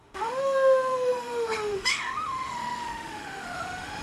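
Husky-type dog howling: a long howl that slides slowly down in pitch, then a second long howl about halfway through whose pitch wavers, dipping and rising again.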